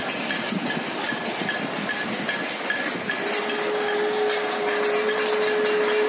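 Many people across neighbouring rooftops clapping and banging on metal, a dense clatter of countless overlapping strikes. About halfway in, a long, steady horn-like note starts and is held over the din.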